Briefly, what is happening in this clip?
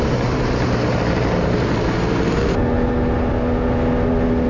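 A Lambretta scooter's two-stroke single-cylinder engine running under way, heard from on board with wind rushing over the microphone. Its pitch rises and falls with the throttle and gear changes, and the sound changes abruptly several times.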